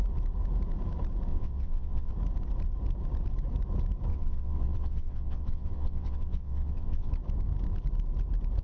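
Car driving on an unpaved dirt road, heard from inside the cabin: a steady low rumble of engine and tyres, with frequent small ticks and rattles from the rough surface.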